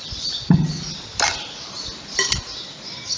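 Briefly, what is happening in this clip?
A metal spoon clinking against a glass mixing bowl as a vegetable salad is tossed.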